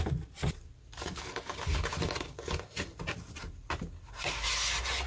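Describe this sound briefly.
Glossy paper lyric insert handled by hand as it is unfolded and turned.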